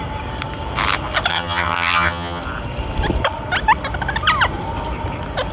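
Rose-ringed parakeets squawking: a harsh burst of calls about a second in, then shorter sliding chirps a couple of seconds later.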